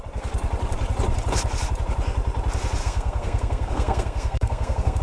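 Royal Enfield Himalayan's single-cylinder engine running at low revs with a steady, rapid beat as the bike creeps over loose rocks. There are a few light knocks one and a half seconds in.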